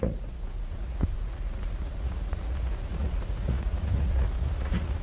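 Steady hiss and low hum of an early-1930s optical film soundtrack, with a few sharp clicks. Just after the start, a telephone receiver is set down in its cradle with a click.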